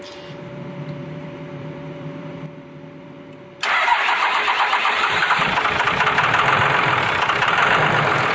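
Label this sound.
diesel engine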